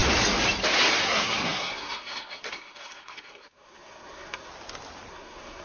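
A load tipped from a toy tractor's trolley, a loud crash and rattle that fades over two to three seconds. After an abrupt cut a little over halfway, steady light rain.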